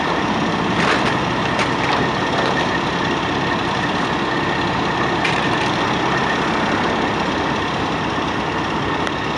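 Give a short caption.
Steady idling engine and road traffic at an intersection, an even rumble with a few faint clicks.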